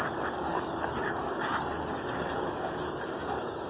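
Rottweilers play-fighting: faint, short growls and yips from the dogs over a steady background hiss.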